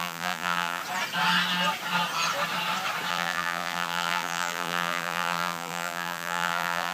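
Geese honking faintly, several birds calling over and over with overlapping honks.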